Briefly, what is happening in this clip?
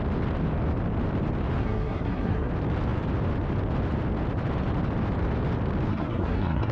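Wind blasting across a microphone mounted on the outside of a pickup truck at highway speed, with tyre and road noise underneath, loud and steady.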